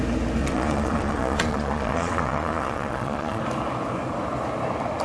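Cadillac Escalade's V8 engine running as the SUV drives off. Its low hum fades after about two to three seconds, with a few faint clicks over it.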